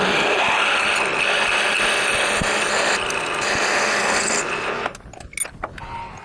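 Half-inch twist drill in a PM 727 mill drilling through a metal block: a steady grinding cut with a high whine. It stops about four and a half seconds in, when the drill is through and withdrawn.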